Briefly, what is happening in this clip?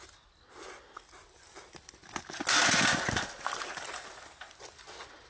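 A young wild boar startling inside a steel-mesh box trap.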